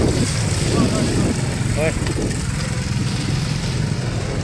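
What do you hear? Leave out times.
Motorcycle engines running steadily at low speed over a rough dirt track, a continuous low drone throughout, with voices calling out now and then.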